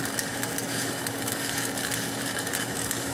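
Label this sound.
welding arc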